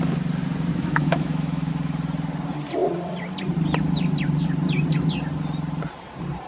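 Vehicle engine idling steadily, dipping briefly about two and a half seconds in and again near the end. Birds chirp a few times in the middle, and a short low grunt comes about two and a half seconds in.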